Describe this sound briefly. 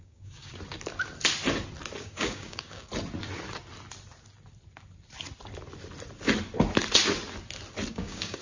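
Hands kneading and squeezing a thick mass of slime mixed with clay, making wet squelches and crackling pops.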